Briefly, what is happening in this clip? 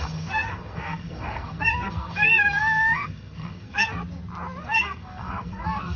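Puppies whimpering and whining again and again, thin high calls that bend up and down in pitch.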